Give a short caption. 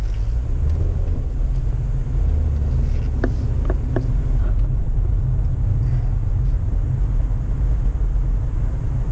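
Steady low road and engine rumble inside the cabin of a car driving along.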